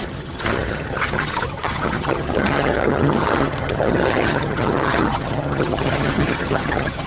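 Small waves lapping and splashing irregularly at the water's edge, mixed with rustles and light knocks of the angler handling and swinging a fishing rod to cast.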